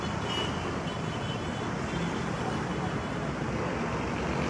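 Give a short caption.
Steady street traffic noise, slowly growing a little louder, with a few brief faint sounds rising above it now and then.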